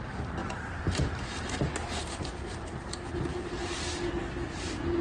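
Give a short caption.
Cardboard being handled and fitted against a wooden chair frame: scattered rustles, scrapes and light knocks.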